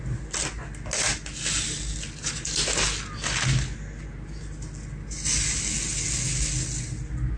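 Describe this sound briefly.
Resin diamond-painting drills being picked up with a drill pen from a plastic tray and pressed onto the sticky canvas: scattered small clicks and taps.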